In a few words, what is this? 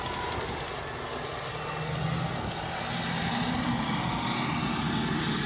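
SUV engine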